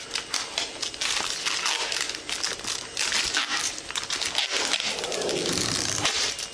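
Thin clear protective plastic film being peeled off a PEI build sheet and crinkled in the hand, a dense crackling.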